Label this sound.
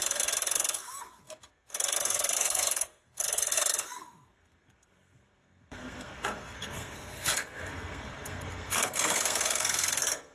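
impact wrench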